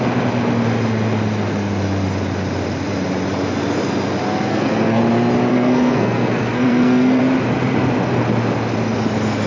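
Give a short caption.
Sport motorcycle engine under way on the road with wind rushing past, its pitch rising and falling with the throttle.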